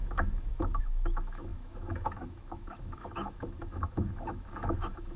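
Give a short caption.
Water lapping and slapping against a plastic fishing kayak's hull on choppy water, with irregular small knocks from gear aboard over a low rumble.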